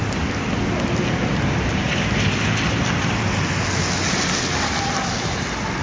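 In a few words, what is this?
rain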